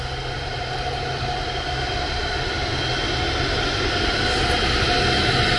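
DB class 101 electric locomotive approaching and passing close by, its running noise growing steadily louder: a low rumble with a steady whine above it.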